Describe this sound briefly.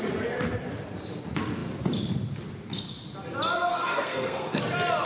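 Indoor basketball game: the ball bouncing on the court with players' indistinct voices and calls, echoing in a large gym hall.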